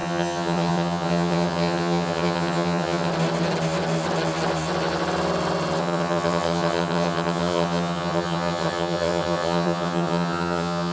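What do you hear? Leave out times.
Tricopter's three motors and propellers whirring close to the onboard camera.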